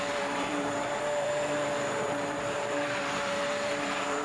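Hand-held immersion blender running steadily in a pot of hot cream of asparagus soup, pureeing it smooth. Its motor gives a constant whine over churning liquid.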